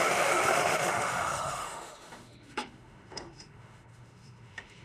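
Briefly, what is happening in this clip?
Heat gun blowing steadily on a drum shell's veneer to soften the glue.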